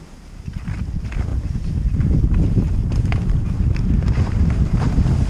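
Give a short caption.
Wind buffeting a GoPro's microphone as the wearer skis downhill, with skis scraping over packed snow.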